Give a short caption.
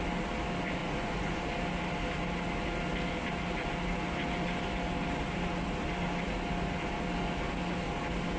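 Steady drone of a cargo ship's engine and on-board machinery, heard on the open deck.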